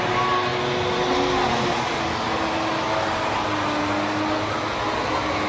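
Steady, loud whirring rush of an electric motor machine like a vacuum cleaner, with a faint wavering hum under it.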